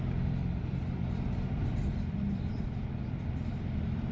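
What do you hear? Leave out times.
Steady low drone of a double-decker bus's engine and running gear, heard from inside the upper deck while it drives through city traffic, with a few steady low hum tones under it.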